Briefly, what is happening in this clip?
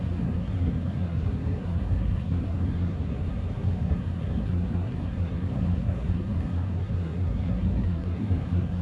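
Shop furnace running: a steady low drone with a faint steady hum above it.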